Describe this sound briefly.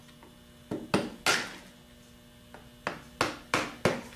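Hammer striking a dull screwdriver set against the solenoid freeze plug on a Delco 37MT starter, tapping the plug counterclockwise to loosen it: about nine sharp taps in three quick groups. A steady mains hum runs underneath.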